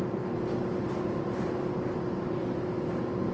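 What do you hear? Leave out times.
Speed Queen 125 lb commercial washer-extractor running through its wash cycle, with a steady hum over the continuous noise of the machine, and tumble dryers running behind it.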